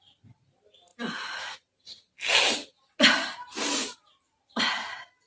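A woman breathing forcefully through her nose over a bowl of red chilli powder: five loud, noisy nasal breaths, the first a steady one lasting over half a second about a second in, then four shorter ones.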